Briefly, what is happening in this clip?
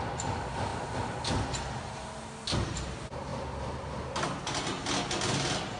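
Finn Power SG5 CNC punch press running with a steady low hum, with irregular metallic clanks and short scraping bursts as punched sheet-metal strips slide off the machine onto a rack.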